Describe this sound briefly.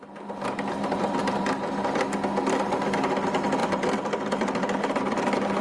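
Bench drill press running steadily, a small twist bit drilling a hole in a brass finger-plane part.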